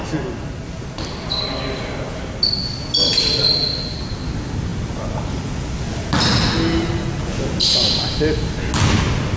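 Basketball bouncing on a hardwood gym floor three times, each bounce echoing in the hall, after a few short high sneaker squeaks on the court.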